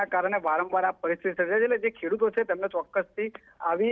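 Speech only: a man talking steadily over a telephone line, the voice thin and narrow-sounding.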